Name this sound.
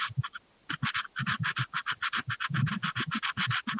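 clicks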